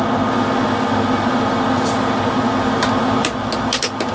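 Steady hum of a hobby paint spray booth's exhaust fan, with several short clicks and rustles of handling from about two and a half seconds in.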